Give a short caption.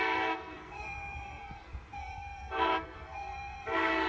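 MBTA commuter train's horn sounding the grade-crossing signal.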